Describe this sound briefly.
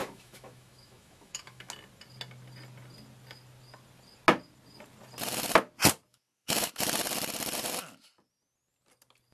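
Air ratchet driving a pulley puller's forcing screw to press a power steering pump pulley off its shaft.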